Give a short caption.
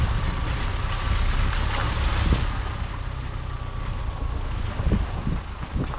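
A car driving.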